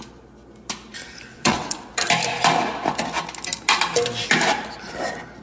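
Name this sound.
sheet metal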